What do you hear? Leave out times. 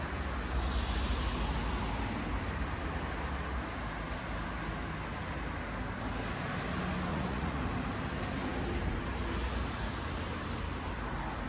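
Road traffic: several cars passing one after another, with a steady low rumble of engines and tyres that swells as each one goes by.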